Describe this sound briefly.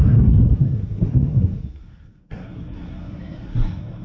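Wind buffeting the microphone.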